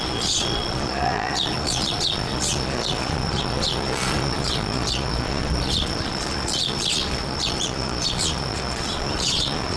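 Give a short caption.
Many small birds chirping, short high chirps coming thick and fast over a steady high-pitched whine.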